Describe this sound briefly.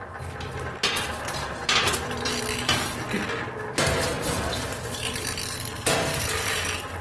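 Irregular metal clinks and knocks at a coal forge: an iron bar and fire tools striking and scraping against the firepot and the coals as the piece is heated.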